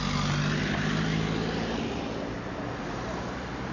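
Street traffic: a motor vehicle passing close by, its engine running with a steady hum and tyre noise, loudest in the first two seconds and then fading.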